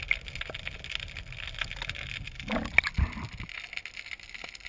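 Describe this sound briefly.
Muffled water noise heard through an action camera's waterproof housing held underwater beside a canoe.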